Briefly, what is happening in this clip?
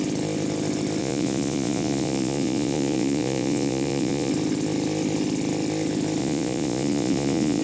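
Two-stroke chainsaw idling steadily.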